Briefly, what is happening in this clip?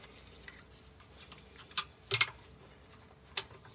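Light metallic clicks and clinks as a gloved hand threads the rear oil pump pickup tube bolt in by hand. There are a handful of sharp, separate clicks.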